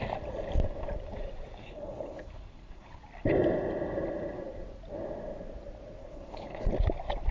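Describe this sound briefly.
Muffled underwater sound picked up through a GoPro Hero's waterproof housing as it is moved through a river: water gurgling and rushing past the housing.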